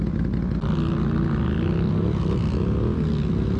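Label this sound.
ATV engine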